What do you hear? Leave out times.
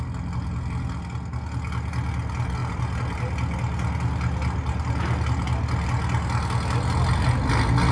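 2017 Chevrolet Corvette Stingray's 6.2-litre V8 revving through a muffler-deleted exhaust with an X-pipe, long-tube headers and quad tips.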